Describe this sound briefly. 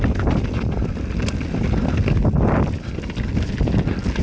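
Heavy wind buffeting the action camera's microphone as a mountain bike rides fast down a rough singletrack, with frequent knocks and rattles from the bike over the stony trail.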